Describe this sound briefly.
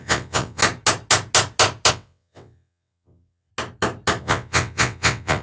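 Ball-peen hammer peening rivets over their washers on the inside of a wooden dory's lapstrake planking.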